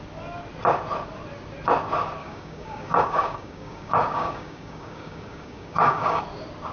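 Kitchen knife chopping a cleaned southern calamari tube into rings on a cutting board: five sharp knocks of the blade hitting the board, about one a second, with a longer pause before the last.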